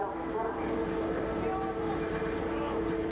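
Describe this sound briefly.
A ferry's machinery running steadily: a continuous rumble with a steady two-tone hum.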